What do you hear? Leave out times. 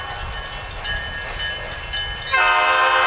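Diesel freight locomotive air horn on a lead EMD SD40-2, heard from behind the departing train, sounding four blasts with the third shorter, in the pattern blown for a road crossing. A low rumble of the train rolling on the rails sits under the horn.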